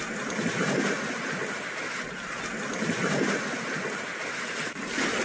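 Rushing sea and wind noise, swelling and easing irregularly every second or so.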